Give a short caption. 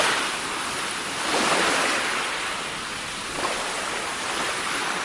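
Ocean surf washing over sand and rocks at the mouth of a sea cave.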